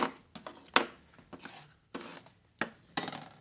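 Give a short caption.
Small metal pieces and hand tools clinking and knocking on a wooden tabletop: a string of irregular clicks and taps.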